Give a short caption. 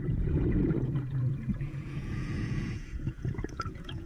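Underwater sound of a scuba diver's regulator exhaling.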